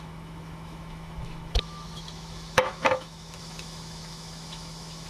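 Dishware handled on a kitchen counter: a dull knock about two seconds in, then two sharp clinks a third of a second apart about three seconds in, over a steady low hum.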